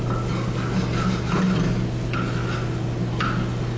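A metal spoon scraping and knocking in a sauté pan as chopped herbs are stirred in olive oil: several short scrapes and clinks, the loudest about one and a half seconds in, over a steady low hum.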